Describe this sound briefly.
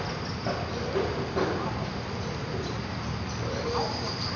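Steady high-pitched insect chorus.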